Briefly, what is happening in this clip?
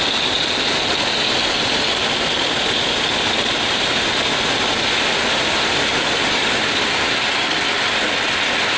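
HO scale model trains running on the layout.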